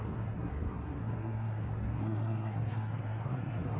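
Steady road traffic noise with a low hum that swells about halfway through.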